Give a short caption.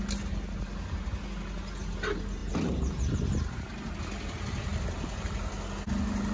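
The 1993 Geo Tracker's 1.6-litre four-cylinder engine idling with a steady low hum.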